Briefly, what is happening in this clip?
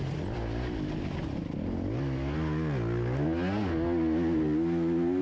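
Motocross bike engine close up under hard riding, its pitch climbing and dropping again and again as the throttle is opened and closed.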